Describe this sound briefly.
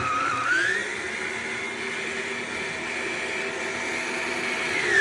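Yonanas 988BK frozen-fruit soft-serve maker's motor running with a steady whine.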